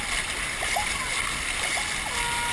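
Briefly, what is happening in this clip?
Dragon boat under paddle: water rushing along the hull and splashing from the crew's paddle strokes.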